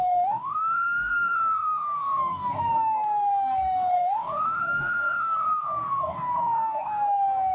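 Fire engine sirens sounding together: one slow wail that rises quickly and falls away gradually, twice, with a second siren's fast yelping warble of about three cycles a second over it.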